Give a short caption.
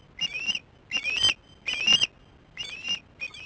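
Osprey calling.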